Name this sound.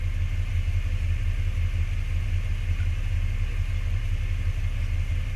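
rumble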